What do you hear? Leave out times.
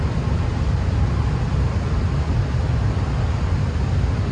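Steady rushing noise of water pouring through the dam's gates.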